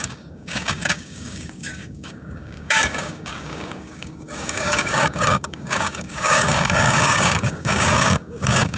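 Hand ice auger (a crank-turned ice drill) grinding and scraping as its blades bore down through thick ice, in uneven turning strokes that grow stronger in the second half. A sharp knock comes about two and a half seconds in.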